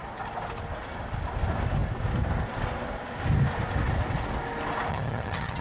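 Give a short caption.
Snowdon Mountain Railway Hunslet diesel rack locomotive passing close with its carriage: the engine runs with a steady whine, while irregular clanks and knocks come from the rack gear and wheels.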